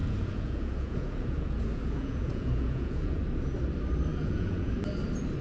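Steady low rumble of city street traffic, with a faint click about five seconds in.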